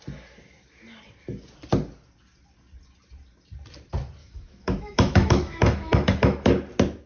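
Small hammer tapping nails into a thin wooden kit board. A few scattered taps come first, then a quick run of about a dozen sharper strikes, roughly five a second, near the end.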